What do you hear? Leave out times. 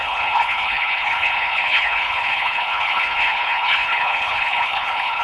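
Model trains running on the layout.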